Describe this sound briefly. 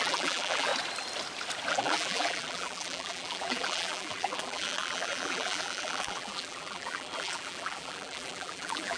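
Kayak paddle strokes in calm water.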